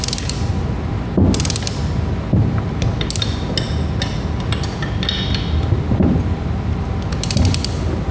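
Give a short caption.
Ratcheting torque wrench tightening the cross-bolt nuts of a bulls-eye sight flow indicator in stages toward 5 foot-pounds.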